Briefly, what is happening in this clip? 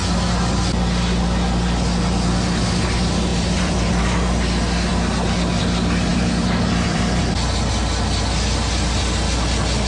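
Pet grooming dryer running steadily, air rushing through its hose over a low motor hum.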